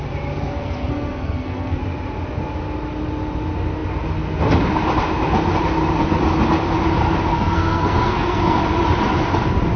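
Interior running sound of a Tobu 9000 series electric train: a steady rumble of wheels on rail with several steady tones over it. About four seconds in, the sound suddenly becomes louder and fuller.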